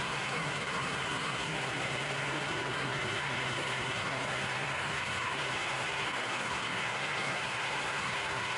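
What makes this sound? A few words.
motorcycle engine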